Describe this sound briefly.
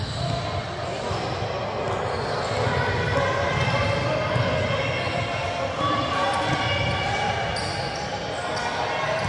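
Basketball dribbled and bouncing on a hardwood gym floor during play, mixed with shouting voices from players and spectators, all echoing in a large gymnasium.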